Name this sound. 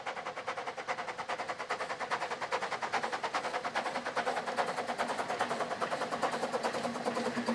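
steam train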